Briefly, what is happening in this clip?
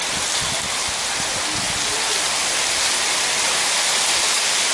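Steady, even rushing hiss of outdoor background noise, with a few faint low thuds.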